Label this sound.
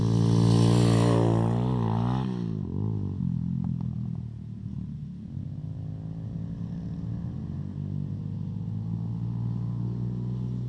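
mini bike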